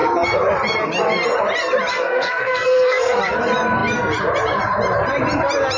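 A dense, unbroken din of many birds calling at once, rapid high chirping over lower, harsher calls, as from a market's caged birds and fowl.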